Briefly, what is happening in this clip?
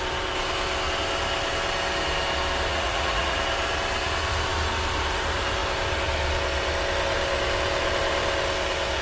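Lexus GX460's 4.6-litre V8 idling steadily, heard up close in the engine bay, running so fluid circulates through a newly installed transmission cooler for a leak check.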